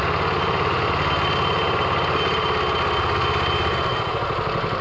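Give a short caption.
Predator 420cc 13 hp single-cylinder engine on a longtail mud motor running steadily, with small shifts in pitch a few times.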